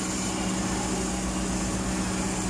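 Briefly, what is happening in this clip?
Lincoln Electric Vantage 500 diesel engine-driven welder running steadily with an even, unchanging hum.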